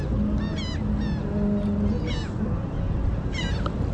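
Birds calling: a quick series of short, falling squawks, some in runs of three or four, over a steady low background noise.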